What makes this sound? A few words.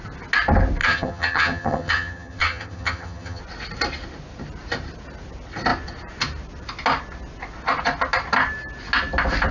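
screwdriver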